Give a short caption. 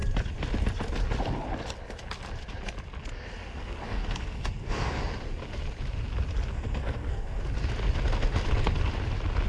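Mountain bike ridden fast down dirt singletrack, heard from a camera on the rider: a heavy rumble of wind on the microphone and tyres on dirt, with frequent sharp clicks and knocks from the bike rattling over bumps.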